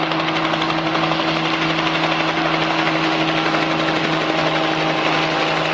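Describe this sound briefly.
1966 Bell 47J2-A helicopter running: its six-cylinder Lycoming piston engine and main rotor make a steady, unbroken drone with a constant low hum.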